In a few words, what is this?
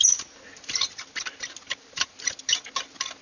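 ratchet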